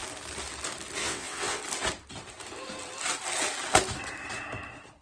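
A T-shirt's plastic packaging crinkling and rustling as it is torn open and unwrapped, with scattered sharp crackles and a louder snap about four seconds in, dying away near the end.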